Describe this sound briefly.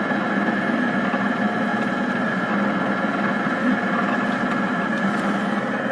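Rostock delta 3D printer running mid-print: a steady mechanical hum and whine from its stepper motors and cooling fans, several tones held throughout.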